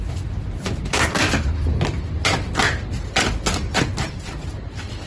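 Tarot cards being handled and shuffled: a series of sharp card snaps and taps at irregular intervals, the loudest about a second in.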